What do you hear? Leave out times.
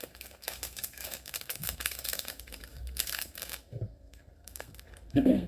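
A large plastic drinking bottle crackles as it is handled and drunk from close to the microphone.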